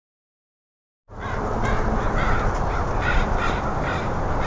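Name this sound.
crow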